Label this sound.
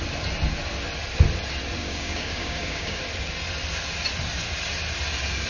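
traffic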